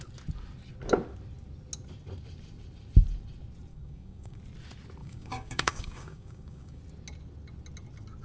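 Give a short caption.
A steel flathead screwdriver prying and scraping at metal parts of a car's power steering rack, with scattered metallic clicks and clinks, a few sharper knocks, and low bumps.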